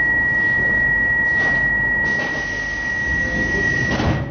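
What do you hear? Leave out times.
Stockholm Metro C15 train heard from inside the carriage.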